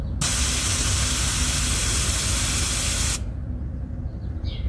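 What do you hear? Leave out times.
Compressed air hissing in bursts at a car tyre's valve through a tyre-inflator gun with a pressure gauge.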